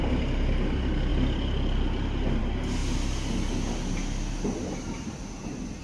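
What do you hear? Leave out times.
Indian Railways OHE inspection (tower) car running past on the track: a steady rumble of its engine and wheels on the rails, with a faint high whine.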